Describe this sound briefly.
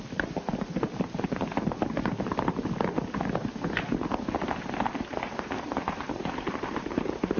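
Hoofbeats of several horses galloping off together.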